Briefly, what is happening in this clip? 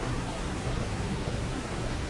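Steady, even rushing of a large waterfall's falling water, with no other sound standing out.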